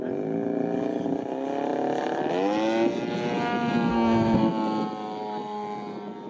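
Engine of a one-third-scale radio-controlled Cessna 182 Skylane model flying overhead: a steady buzzing note whose pitch climbs about one and a half seconds in, peaks in loudness mid-way, then slowly slides lower.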